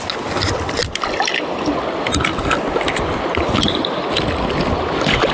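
Creek water sloshing and splashing around a landing net as a hand works a trout in it, with scattered small splashes and drips over the steady wash of the stream.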